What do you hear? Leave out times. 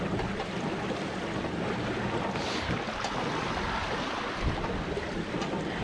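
Water rushing and splashing steadily through the race beneath a mill's water wheel, with a few faint knocks now and then.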